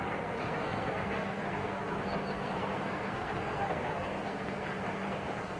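Freight train of empty open wagons and tank cars rolling away over the rails: a steady rolling noise with a low hum.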